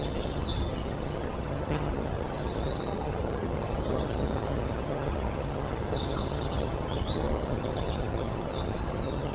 stromboli, ginostra - evening birds
evening ambience, autumn on stromboli